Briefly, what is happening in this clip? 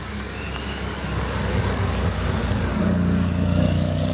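Classic Mini's four-cylinder engine driving past close by.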